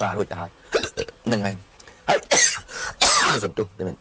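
A man talking in Khmer, with a few breathy, noisy syllables about two and a half to three and a half seconds in.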